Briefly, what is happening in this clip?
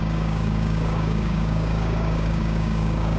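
Freshly rebuilt Suzuki 6 hp outboard motor running steadily at a constant cruising speed, pushing a kayak, with water splashing and rushing past beside it.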